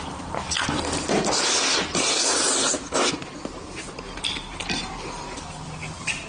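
A man slurping noodles: two long noisy slurps about one and a half seconds in, between small clicks of chewing and chopsticks, then quieter chewing.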